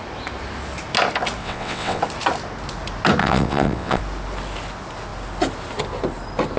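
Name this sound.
cordless drill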